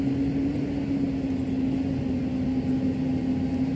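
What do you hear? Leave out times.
Hyundai excavator's diesel engine running steadily under digging load.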